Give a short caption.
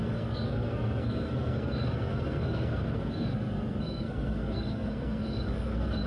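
Truck engine running inside the cab while driving, over steady road noise; the engine note swells and eases several times as the truck pulls away and picks up speed.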